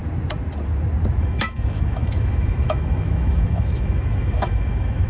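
Four sharp metallic clinks at uneven intervals, the loudest about one and a half seconds in, as pliers work the springs and hardware of a 2005 Toyota Corolla's rear drum-brake shoe assembly. A steady low rumble runs underneath.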